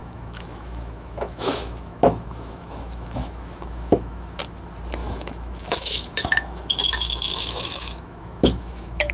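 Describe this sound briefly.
Glass coffee-bean vials and a stainless steel dosing cup clinking as they are handled, with whole coffee beans rattling. There are scattered separate clinks.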